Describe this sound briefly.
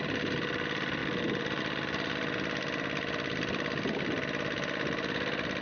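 Diesel engines running: a Kubota RT155 two-wheel walking tractor's single-cylinder diesel and a Kubota combine harvester close behind it, working to free the rice-loaded tractor stuck in deep mud.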